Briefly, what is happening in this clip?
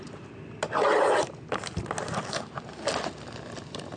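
Hands opening a cardboard trading-card box. After a quiet start come bursts of rustling, tearing and scraping.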